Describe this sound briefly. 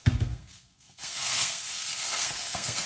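Kitchen handling noise.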